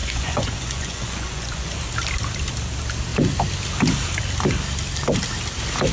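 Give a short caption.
Small waves lapping against the side of a small fishing boat.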